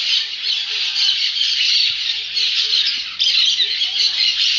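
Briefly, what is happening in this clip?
A flock of parakeets calling in a dense, continuous high-pitched chatter of rapid squawks and chirps.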